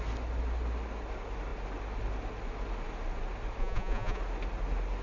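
Steady cabin noise inside a car in heavy rain: a low engine and road rumble under an even hiss, with a single knock about three and a half seconds in.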